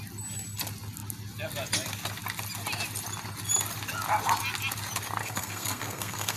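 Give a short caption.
People talking and laughing around a pair of harnessed ponies, with hooves clopping on gravel.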